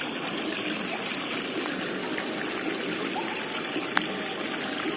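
Water running steadily down a channel cut in a mud bank and pouring over a slotted pathakattai fish trap. A high buzz pulses on and off in the background, and there is one sharp click about four seconds in.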